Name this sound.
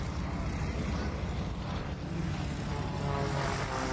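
propeller airplane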